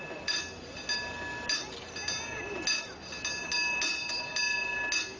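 San Francisco cable car bell rung by pulling its cord, a rapid syncopated rhythm of clangs with long ringing overtones that quickens about halfway through.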